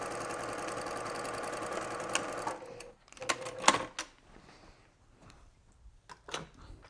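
Sewing machine stitching a seam at a steady speed, then stopping about three seconds in. A few sharp clicks and knocks follow.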